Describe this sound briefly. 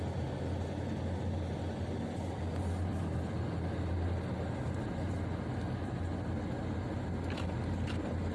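Car interior noise while driving on a snowy road: a steady low engine and road drone, with a few short clicks now and then.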